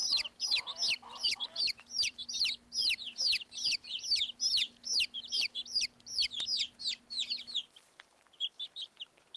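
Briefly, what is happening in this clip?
Chickens.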